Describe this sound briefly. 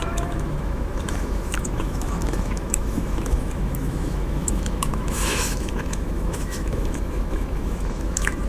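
Close-miked chewing and mouth sounds of someone eating soft chocolate mousse cake, with scattered sharp wet clicks and smacks over a steady hiss.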